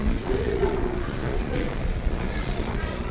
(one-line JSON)
{"title": "台灣台北市台大醫院西址大樓 - in the hospital", "date": "2012-11-29 12:46:00", "description": "Walking across the hospital, (Sound and Taiwan -Taiwan SoundMap project/SoundMap20121129-4), Binaural recordings, Sony PCM D50 + Soundman OKM II", "latitude": "25.04", "longitude": "121.52", "altitude": "13", "timezone": "Asia/Taipei"}